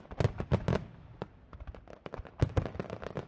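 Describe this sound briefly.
Aerial fireworks shells bursting in rapid volleys, deep booms mixed with sharp cracks.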